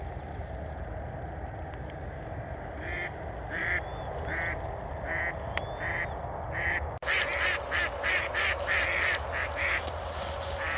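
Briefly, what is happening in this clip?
A hen duck quacking in a series of short calls, a live decoy duck calling to bring in drakes.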